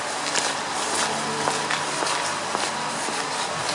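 Footsteps of the person filming, walking at an even pace of about two steps a second on a gritty tarmac yard.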